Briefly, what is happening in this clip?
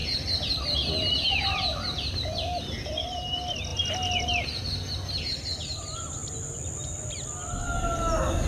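Morning bird chorus.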